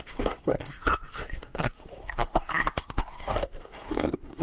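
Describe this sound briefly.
Thin, hollow ice shells crunching and cracking as they are bitten, chewed and broken apart.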